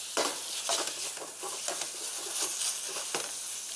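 A beef and vegetable stir-fry sizzling in a hot wok while a metal ladle and spatula toss it, the utensils clinking and scraping against the wok about six times at irregular intervals.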